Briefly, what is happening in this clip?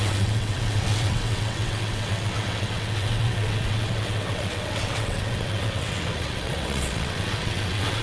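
Freight train of tank cars rolling past close by: a steady low rumble of steel wheels on the rails.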